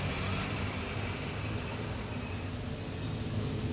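A motor running steadily, giving a low, even hum with a hiss over it.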